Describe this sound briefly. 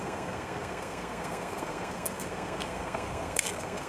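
A metal fork clicking and scraping on a plate while chowmein noodles are eaten, with chewing and lip smacks: scattered sharp clicks, some in quick clusters, over a steady hiss.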